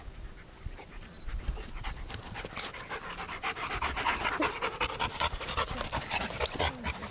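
Dog panting close to the microphone, quick breaths that grow louder from about one and a half seconds in.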